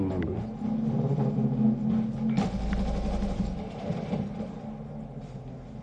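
A man's voice, low and indistinct, over a steady low hum, with a single soft knock about two seconds in.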